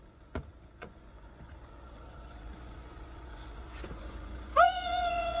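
A low outdoor rumble slowly growing louder, with a few sharp clicks, then near the end a woman's long, drawn-out, high-pitched "hé" call greeting her dogs.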